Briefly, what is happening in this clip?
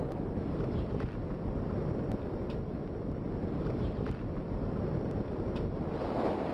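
Steady wind noise buffeting the microphone in flight.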